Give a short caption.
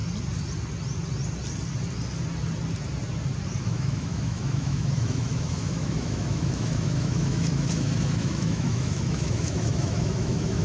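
Steady low rumble of outdoor background noise, like distant road traffic, with no distinct event standing out.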